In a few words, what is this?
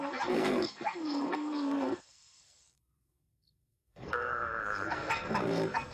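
animal calls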